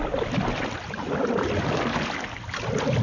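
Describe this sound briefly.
Canoe paddle strokes.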